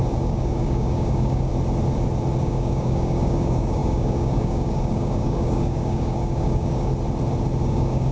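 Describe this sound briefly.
Piper Arrow's four-cylinder Lycoming engine and propeller droning steadily in flight, a constant low hum with no change in power.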